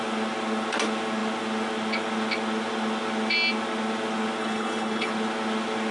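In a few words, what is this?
floppy emulator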